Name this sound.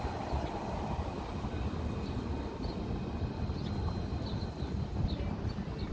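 street traffic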